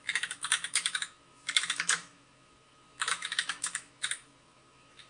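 Computer keyboard being typed on, keys clicking quickly in several short bursts with pauses of about a second between them.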